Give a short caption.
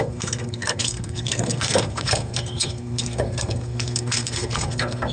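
Pigeons in a wooden loft moving close to the microphone, making many sharp taps and clicks over a steady low hum.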